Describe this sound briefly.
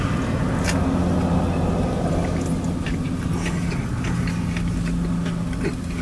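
Close-up chewing and biting of a sub sandwich, with small scattered clicks and mouth noises. These sit over a steady low car hum that swells and fades, heard inside the car's cabin.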